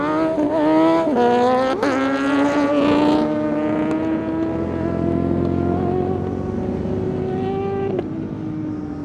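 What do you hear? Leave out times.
Sport motorcycle engine accelerating hard.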